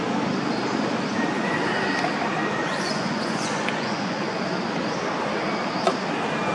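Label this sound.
ambience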